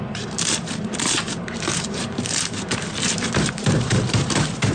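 Yellow slime being squeezed and pressed by hand: a run of wet crackles and clicks that builds, about three and a half seconds in, into louder pops at roughly three a second.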